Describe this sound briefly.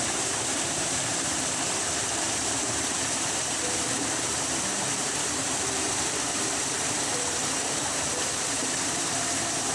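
Small waterfall splashing over rocks into a stream.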